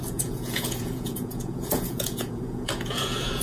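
Soft handling noise with a few faint, light clicks, about one a second: a shirt being tugged and felt at, to find a scratchy tag.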